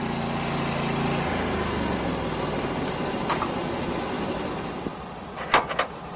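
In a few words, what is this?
sawmill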